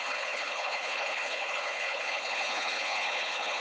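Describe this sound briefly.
The Champion 100T grader's 16-cylinder two-stroke GM Detroit Diesel engine running steadily, a dense, even rattle that sounds thin, without any deep bass.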